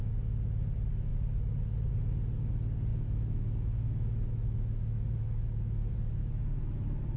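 Engine and road noise of a vehicle cruising at a steady speed, heard from inside the cab: a steady low drone at constant pitch over a wash of tyre and wind noise.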